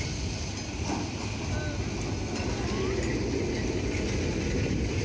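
Heritage tram rolling past close by on street-running rails, a steady low rumble of wheels and traction motors.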